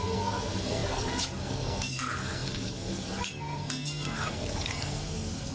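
Potato pieces deep-frying in hot oil in a kadai, a steady sizzle, with a perforated skimmer stirring them and clicking against the pan now and then.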